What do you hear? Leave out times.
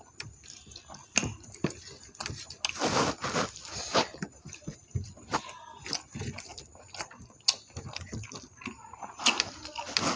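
Eating sounds of two people eating rice and runny dal with their fingers: wet squelches and clicks as hands mix the rice on the plates, with chewing and lip-smacking. Many short sharp clicks come in an irregular stream throughout.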